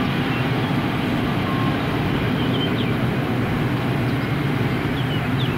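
Boeing 757's jet engines during the landing rollout just after touchdown: a steady roar. A few faint high chirps sound over it about halfway through and near the end.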